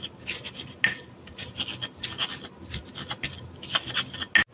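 Stone pestle crushing and grinding fried shallots, garlic and candlenuts in a stone mortar: a quick, irregular run of short scraping, crunching strokes, about two a second.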